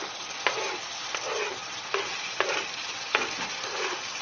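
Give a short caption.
Onions and peppers frying in butter and sunflower oil in a stainless steel pan, a steady sizzle, as diced tomatoes are added. A wooden spoon scraping the tomatoes off a wooden cutting board into the pan gives a string of short knocks and scrapes.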